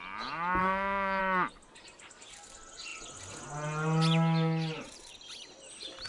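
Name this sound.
cow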